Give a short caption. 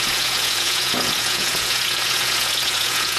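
Parboiled potato slices frying in hot bacon fat in a skillet on high heat: a steady sizzle.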